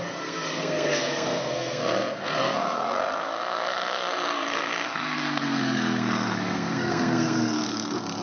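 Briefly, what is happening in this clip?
Racing lawn mowers' small engines revving hard, two or more at once. Their pitch rises and falls over and over as they speed up on the straights and lift through the corners.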